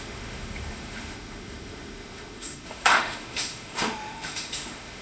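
A knife clicking against a plate as banana is sliced onto a pancake: a few light clicks past the middle, over a low steady background hum.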